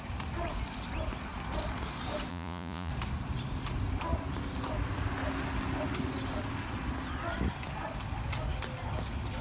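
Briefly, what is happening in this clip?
A toddler's small shoes stepping on a concrete sidewalk: a quick, even run of footsteps.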